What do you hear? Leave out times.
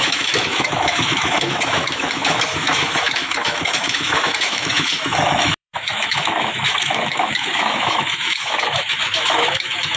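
A hoe scraping and splashing through wet concrete slurry, a dense wet sloshing and scraping.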